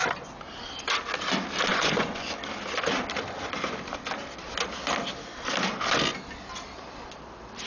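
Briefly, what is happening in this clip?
Irregular knocks, clicks and scrapes from handling a vintage magic lantern projector's sheet-metal body and brass fittings.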